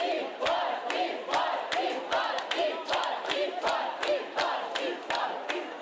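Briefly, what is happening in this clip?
A large crowd shouting and jeering.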